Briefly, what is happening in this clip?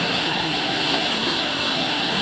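Large vertical band saw running and ripping a thin log lengthwise as it is fed through the blade: a steady, even hiss with a faint constant hum underneath.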